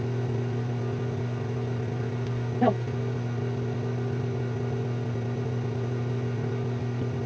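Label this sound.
fan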